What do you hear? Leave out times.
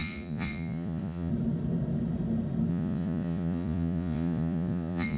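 Hammer blows on hot steel at a small anvil while a forged crossbow bolt arrowhead is straightened.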